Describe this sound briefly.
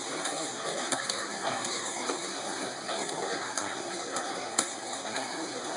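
A ferret rummaging inside a closed kitchen cabinet, with scattered knocks and rattles as things inside are bumped and moved.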